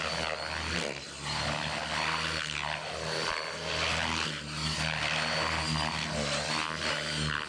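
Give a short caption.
Align T-Rex 600 EFL Pro electric radio-controlled helicopter in flight: a steady rotor whoosh with a thin high electric-motor whine. The sound sweeps up and down in pitch again and again as the helicopter swoops to and fro past the listener.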